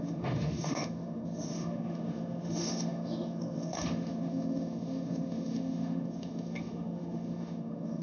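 Hands mashing and mixing chopped fenugreek leaves with gram flour in a stainless steel bowl: soft rustling and squishing, with sharp clicks against the bowl about a second in and again about four seconds in, over a low steady hum.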